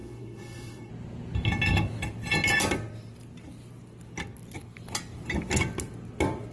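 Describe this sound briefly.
Brake rotor and hub spacer clinking and knocking against the wheel hub as they are seated by hand: scattered metallic clinks with short ringing.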